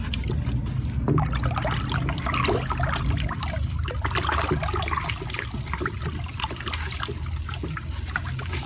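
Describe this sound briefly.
Water in a plastic bucket being stirred with a wooden stick, trickling and sloshing, with many scattered light clicks and taps, as powdered STPP is shaken in to dissolve.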